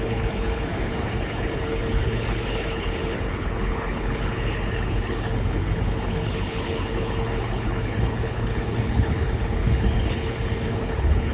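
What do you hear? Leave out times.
Distant Boeing 737-700's CFM56 jet engines at takeoff power during the takeoff roll, a steady rumble heard under a constant hum.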